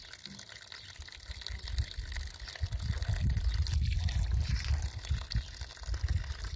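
Water running and splashing from a metal water tank's tap while a small child's face is washed with cupped hands, over a low rumble that swells about halfway through.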